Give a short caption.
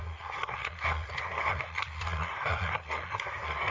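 RS600 trapeze skiff planing fast through chop: a continuous rush of water along the hull with frequent irregular slaps of waves and spray against the bow, over a low rumble.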